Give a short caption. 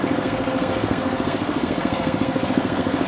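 Single-cylinder diesel engine running steadily, driving a circular sawmill blade that rips through medang timber.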